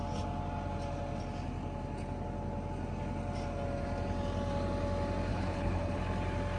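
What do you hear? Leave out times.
Farm tractor's diesel engine running steadily as the tractor drives along, a low drone with a steady whine above it.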